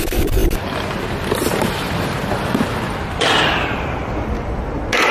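Inline skate wheels rolling on pavement. About three seconds in there is a sudden hit of the skates on the railing ledge that fades over a second or so, and another hard hit comes near the end.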